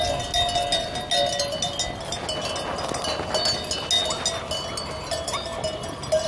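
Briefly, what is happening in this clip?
Many small bells worn by a crowded flock of sheep and goats clanking and tinkling continuously as the animals jostle in the pen.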